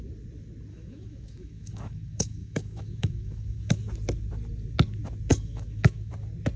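A steady low hum with a throbbing undertone, joined about one and a half seconds in by sharp ticks at about three a second.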